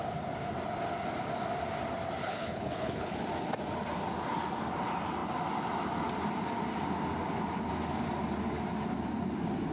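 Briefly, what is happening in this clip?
Tyne and Wear Metro train running at speed, heard from inside the car.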